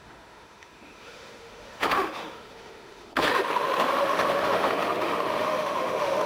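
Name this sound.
model airplane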